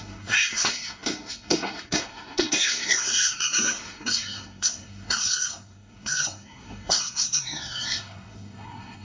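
Rubber squeaky ball squeezed over and over by a Rhodesian Ridgeback playing with it. The high squeaks come in quick clusters, each rising and falling in pitch, and stop about seven and a half seconds in.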